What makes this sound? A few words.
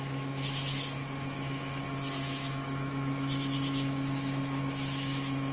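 insects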